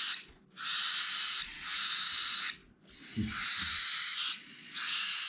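Baby cockatiels' raspy, hissing food-begging calls during hand-feeding, in four drawn-out stretches with short breaks between them.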